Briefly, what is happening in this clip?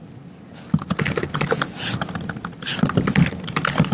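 Fast typing on a computer keyboard, keystrokes coming in four runs separated by short pauses.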